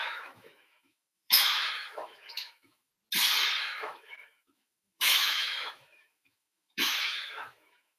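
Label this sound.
breathing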